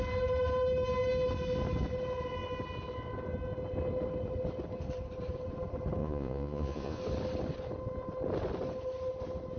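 ASC T-128 outdoor warning siren sounding a steady tone during a siren test.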